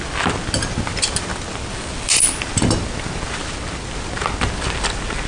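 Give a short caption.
Metal tools and hard sugar candy knocking and clinking on a candy-making work table, in irregular, scattered strikes, a few of them sharper and louder.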